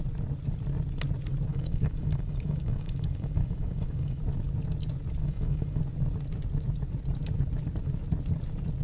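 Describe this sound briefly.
Wood fire burning: a steady low rumble with sharp crackles scattered through it.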